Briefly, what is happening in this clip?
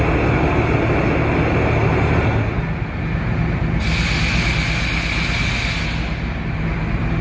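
Blanchard 72HD-120 rotary surface grinder running under power, with a steady low mechanical rumble and hum.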